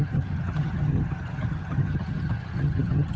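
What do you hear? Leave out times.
Wind buffeting a phone microphone that is moving at speed, heard as a low, uneven rumble.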